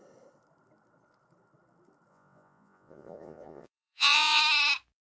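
A lamb bleats once near the end, a loud call of under a second. Before it comes a faint, muffled low rush of underwater ambience.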